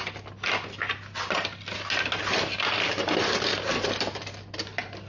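Lemon being zested against a metal zester: a run of short scraping strokes, about two a second and uneven in strength.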